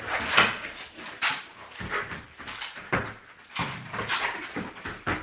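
Chocolate Labrador whining in a string of short bursts, roughly one or two a second, as it begs to play.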